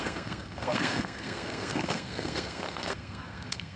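Rustling and scraping of a camera backpack as a travel tripod is worked out of it, dying away about three seconds in, then a single sharp click near the end.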